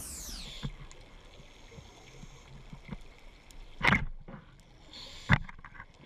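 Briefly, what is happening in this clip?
Scuba regulator breathing heard underwater through a camera housing.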